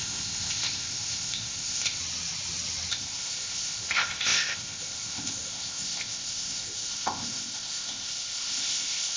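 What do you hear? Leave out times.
Minced beef frying on a tawa.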